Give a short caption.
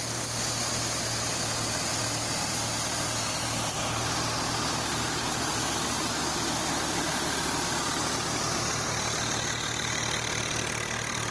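A tractor-driven Punni thresher running steadily while threshing, its drum and fan whirring over the steady hum of the tractor engine that drives it.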